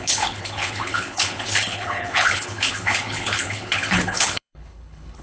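Water splashing and sloshing in a plastic bucket as a puppy is bathed in it, in uneven bursts that cut off suddenly about four and a half seconds in.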